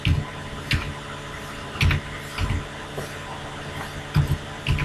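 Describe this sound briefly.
Computer keyboard keys pressed one at a time in slow, irregular typing, about eight separate keystrokes, over a faint steady hum.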